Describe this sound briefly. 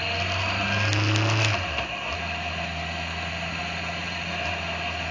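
Motorcycle engine running under way.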